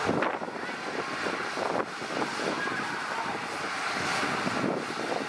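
Diesel heavy earthmoving machinery running at work, with wind buffeting the microphone in uneven gusts.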